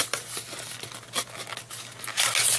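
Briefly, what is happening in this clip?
A small cardboard cosmetics box handled and opened by hand.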